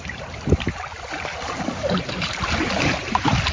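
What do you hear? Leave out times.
Water splashing and sloshing in the shallows as hands move among freshly caught fish held at the shore, with small irregular splashes and a steady outdoor noise.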